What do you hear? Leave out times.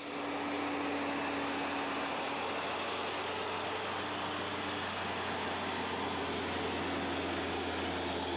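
Diesel engines of heavy box trucks climbing a steep grade, an Isuzu FVZ passing close by.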